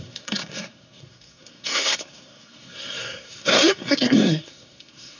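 A woman coughing twice, a short rough cough about one and a half seconds in and a louder, voiced cough around three and a half seconds in. Small rustles and clicks from a mesh safety vest being pulled on come before and after.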